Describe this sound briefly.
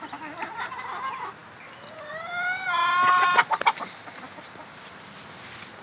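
Chickens clucking: a quick run of short clucks, a few brief calls.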